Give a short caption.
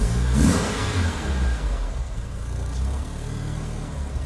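Mitsubishi Lancer Evolution 9's turbocharged 4G63 inline-four, heard through a newly fitted aftermarket exhaust, idling with a deep, steady note.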